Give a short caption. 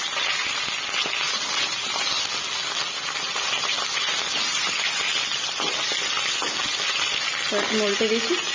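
Fish steaks shallow-frying in hot refined oil in a kadhai: a steady sizzling hiss with small crackles and spits throughout.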